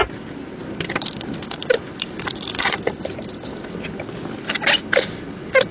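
A clear plastic jar and its lid being handled while a metal hose fitting is worked into the lid. It makes a run of small clicks and knocks, thickest from about a half to two and a half seconds in, then a few single taps.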